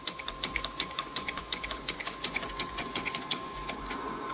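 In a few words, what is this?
document scanner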